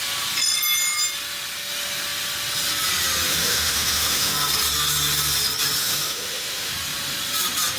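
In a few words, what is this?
angle grinder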